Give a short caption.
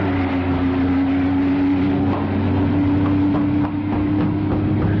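Buick Regal T-Type's turbocharged V6 at full throttle down a drag strip, a loud steady drone.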